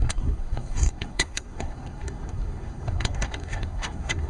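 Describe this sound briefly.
Irregular light metallic clicks and clinks of a bolt being threaded by hand into a threaded plate in a roof rail track as a metal rack leg is set in place, over a steady low rumble.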